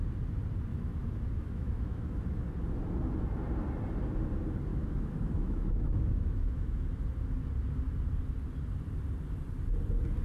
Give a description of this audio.
Au bord de la Via Rhôna sous le pont suspendu de Seyssel qui enjambe le Rhône, les bruits rythmés du passage des véhicules, quelques sons de la nature . Zoom H4npro posé verticalement les bruits du vent sur la bonnette reste dans des proportions acceptables et manifestent sa présence.